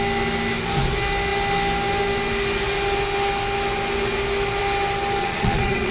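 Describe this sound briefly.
CNC mill spindle running steadily at 24,000 rpm with a high, even whine as a 4 mm two-flute ball end mill takes a light parallel finishing pass in aluminium.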